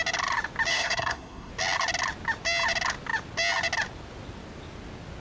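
Sandhill cranes calling: a series of loud, rolling, rattling bugle calls in about five bursts over some four seconds, then they stop.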